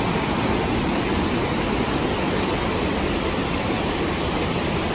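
Waterfall: a mountain creek cascading over boulders as white water, a steady rushing noise.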